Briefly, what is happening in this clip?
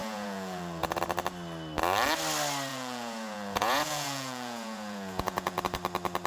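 Yamaha RX two-stroke single-cylinder motorcycle engine idling through an aftermarket chrome 'chamber' silencer.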